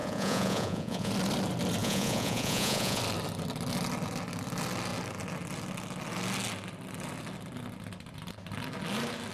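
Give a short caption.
Plymouth Superbird's V8 engine idling with a steady note.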